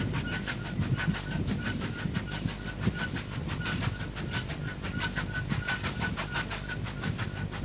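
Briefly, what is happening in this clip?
Steam-hauled train running along the track, a steady clatter with a fast rhythm of clicks from the wheels and running gear.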